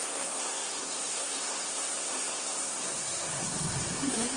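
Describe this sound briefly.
High-pressure water jet from a commercial pressure washer (Hotstarr HS 180, 4 HP motor) hissing steadily as it blasts mud and grime off a backhoe loader's tyre and wheel rim.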